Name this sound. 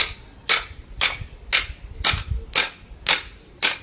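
ratchet wrench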